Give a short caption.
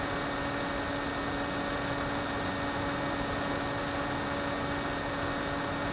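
Onboard sound of an FPV Penguin RC plane in flight: a steady rush of wind on the microphone with the whine of its electric motor and propeller.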